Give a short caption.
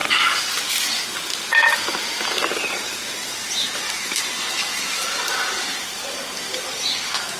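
Dry papery garlic skins crackling and clicking as cloves are peeled by hand, in scattered sharp ticks over a steady faint hiss.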